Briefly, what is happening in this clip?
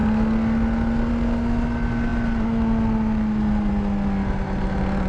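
Honda CBR600RR inline-four engine with a Yoshimura exhaust, running under steady part throttle, its pitch rising and falling gently through the curves, with wind noise underneath.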